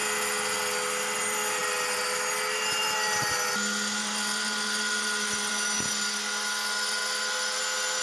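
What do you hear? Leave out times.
Handheld electric marble cutter with a groove diamond blade running under load as it cuts a groove along a granite slab: a loud, steady motor whine over the grinding of stone.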